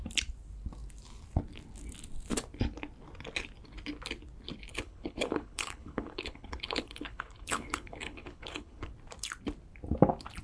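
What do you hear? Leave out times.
Close-miked chewing and crunching of cookies-and-cream cake, with a spoon scraping and clicking in its clear plastic cup.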